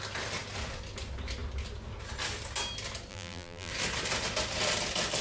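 Scattered light clicks and clinks with the rustle of a plastic food packet being handled at a kitchen sink, a sharper click about two and a half seconds in and a busier run of clicks in the second half.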